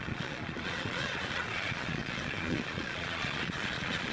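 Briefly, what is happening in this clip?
A flock of gulls calling as they wheel close overhead, under a steady rushing noise with low, rumbling gusts.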